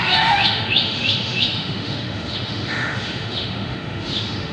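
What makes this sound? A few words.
rooster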